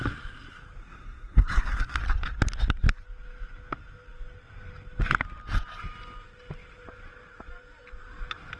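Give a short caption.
Wind rushing over a body-mounted action camera and skis hissing over soft spring snow during a downhill run.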